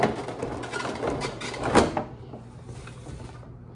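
A cardboard box and a clear plastic clamshell tray being handled as the tray is slid out: scraping and rustling, with a sharp knock at the start and another about two seconds in.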